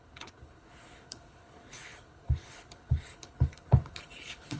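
Handling of journaling materials at a desk: about five soft, dull taps, starting about halfway in, with the last one the loudest.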